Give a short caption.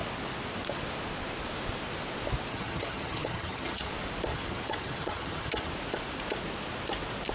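Cleaver chopping chillies and garlic on a wooden block.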